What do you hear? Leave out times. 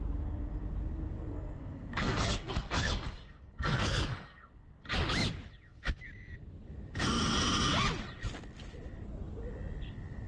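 Small FPV drone's motors and propellers spinning up in short bursts, a dozen or so.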